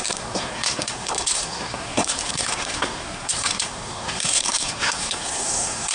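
Aluminium foil crinkling in scattered sharp crackles and clicks as hands lay tomato slices and diced vegetables onto a foil-lined baking tray.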